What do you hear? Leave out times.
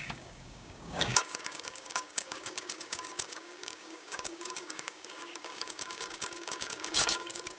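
Light plastic clicks and taps from a car instrument cluster being handled by hand as its speedometer needle is pushed back to its zero stop. A few separate clicks come first.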